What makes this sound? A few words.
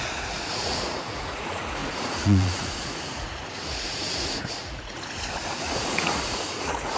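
sea waves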